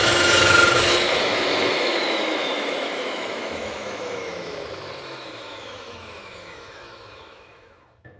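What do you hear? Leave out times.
Makita LC1230 cold cut metal chop saw starting up with a steady whine.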